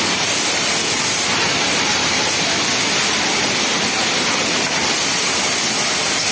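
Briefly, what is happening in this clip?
Industrial sewing machines running on a garment factory floor: a steady, dense whir with no pauses. The Pegasus WT600 flatlock machine in front is stitching a sleeve hem among them.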